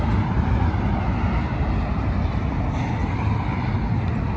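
Steady rumble of road traffic from the multi-lane road alongside, with wind buffeting the microphone.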